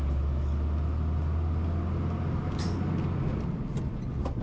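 Heavy truck's engine running under way, a steady low drone heard from inside the cab, with a short hiss about three seconds in.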